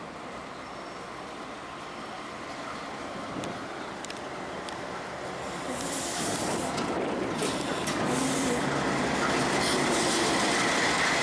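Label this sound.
diesel locomotive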